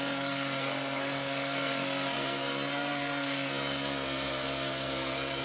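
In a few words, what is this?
chainsaw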